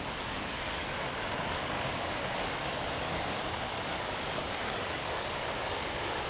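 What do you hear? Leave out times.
Stream water rushing steadily.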